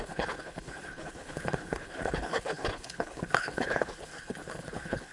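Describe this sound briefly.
Mountain bike rolling fast over a dirt forest trail, heard from a helmet camera: tyre noise with frequent sharp rattles and knocks as the bike jolts over the ground. A faint steady high tone runs underneath.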